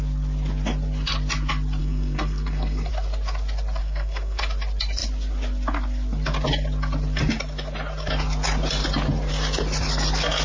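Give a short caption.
Small clicks, scrapes and rubs of hand tools and metal parts being worked on a motorcycle subframe, over a steady low hum.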